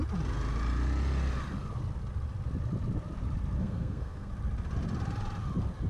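Hero Xpulse 200 motorcycle's single-cylinder engine running at a standstill, with a brief rev that rises and falls about half a second in.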